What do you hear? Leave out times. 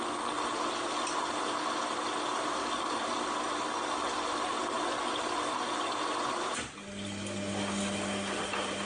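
Aldi front-load washing machine running its quick 15-minute wash cycle.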